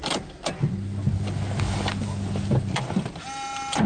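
Subaru Impreza WRX STi's ignition being switched on before start-up: a few sharp clicks, then a low steady electric hum for about two seconds, typical of the fuel pump priming, and a short high tone near the end.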